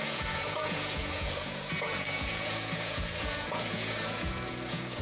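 Chopped onions and tomato concentrate sizzling in olive oil in a stainless steel pot while a wooden spoon stirs them. A few short knocks and scrapes of the spoon against the pot break into the steady sizzle.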